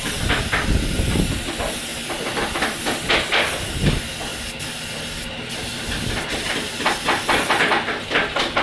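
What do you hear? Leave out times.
Compressed-air spray gun hissing as it sprays polish onto wood, the hiss swelling and dropping in short pulses as the trigger is worked, with a low rumble now and then.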